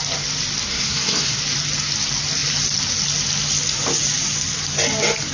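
Sliced onions sizzling in hot oil in a pan, the steady hiss of frying, as a silicone spoon stirs them with a few light knocks against the pan, most of them about five seconds in. They are being fried as the start of a vaghar (tempering). A steady low hum runs underneath.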